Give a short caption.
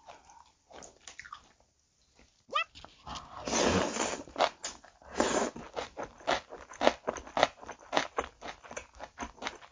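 Close-miked eating sounds: buckwheat cold noodles slurped in short bursts, with chewing and crunching of the noodles, pork galbi and radish in between.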